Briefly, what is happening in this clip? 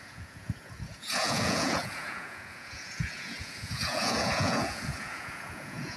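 Small sea waves lapping and washing onto the shore.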